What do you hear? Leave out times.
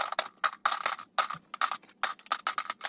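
Wooden toy blocks clacking against each other and into their bucket as they are gathered up.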